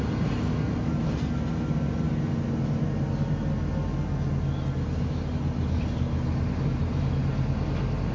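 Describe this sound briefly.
Passenger-cabin sound of a Scania CN270UB city bus under way: its Scania DC9 five-cylinder diesel engine drones steadily at the back, mixed with tyre and road noise.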